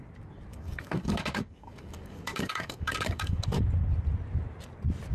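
Steel mason's trowel clinking and scraping against hollow clay bricks and mortar while laying a brick course: several quick runs of sharp taps, then duller knocks near the end.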